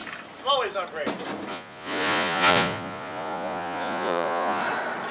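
A sharp knock a little before the middle, then a steady trickle of Marvel Mystery Oil flush draining from the motorcycle engine into a plastic drain pan.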